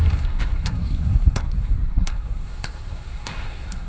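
Squash ball tapping on the strings of a squash racket held face-up in repeated bounces, about two sharp taps a second. A low rumble of wind on the microphone runs under it and is the loudest sound.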